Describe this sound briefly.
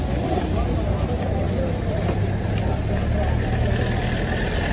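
Busy street ambience: traffic going by and people talking, with a steady background noise and scattered small clicks and knocks.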